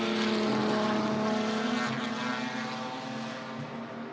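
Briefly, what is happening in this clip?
Ford-Cosworth GAA naturally aspirated V6 of a Ford Capri 3100 RS race car at high revs.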